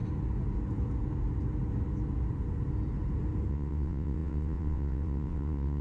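Cabin noise inside a Boeing 737 MAX 8 on its approach descent: a loud, steady rumble of airflow and the CFM LEAP-1B turbofan engines, heard from a window seat beside the engine. A faint steady hum runs through it.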